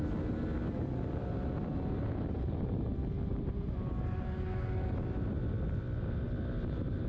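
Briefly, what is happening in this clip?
Single-cylinder KTM RC sport bike engine pulling at highway speed under heavy wind noise on the helmet microphone.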